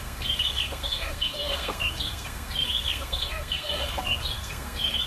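Birds chirping in short, high, falling calls that repeat several times a second throughout, over a steady low rumble.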